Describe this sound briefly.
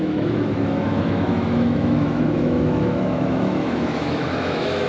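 Engines of several figure-eight race cars running together through the turns. Their notes overlap at different pitches and shift slowly as the drivers lift and get back on the throttle, at a steady level throughout.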